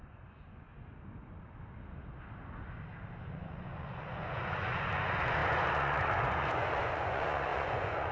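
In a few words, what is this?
jet airliner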